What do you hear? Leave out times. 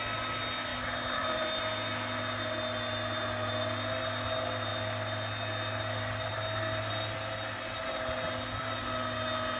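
Flex 14-2 rotary polisher running steadily on car paint: a constant motor whine, with a low hum underneath that drifts up and down in pitch as the pad works the surface.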